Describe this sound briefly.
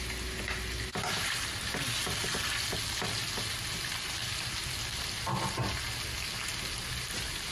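Floured beef short ribs sizzling in hot oil in a frying pan as they brown. Metal tongs click against the pan now and then as the pieces are turned.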